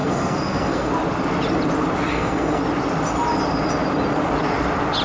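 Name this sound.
bird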